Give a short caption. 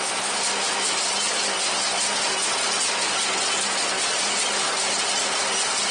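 John Deere 336 small square baler running steadily as it picks up and bales hay, a loud continuous mechanical noise, with the John Deere 3020 tractor's engine running under it.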